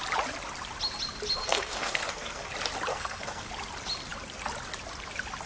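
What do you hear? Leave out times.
River water flowing and trickling.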